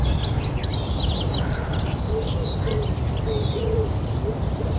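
Birdsong: small birds singing in quick high chirps, and from about two seconds in a pigeon cooing in a run of short low notes, over a steady low background rumble.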